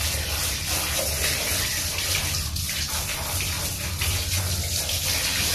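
Water running steadily from a tap and splashing, as a motherboard is washed under it, with a low steady hum underneath.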